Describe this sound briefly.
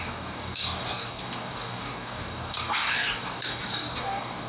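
Metal spoon scooping soup from a small ceramic bowl.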